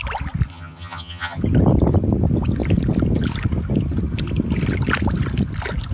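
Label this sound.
water splashing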